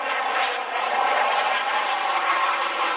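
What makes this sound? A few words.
engine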